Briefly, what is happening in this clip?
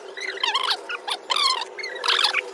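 Adhesive tape being pulled off its roll and wrapped around a stick, in a series of short, high squeals and rasps.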